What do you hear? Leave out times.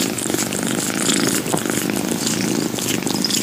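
Kitten purring softly and steadily while its chin is rubbed.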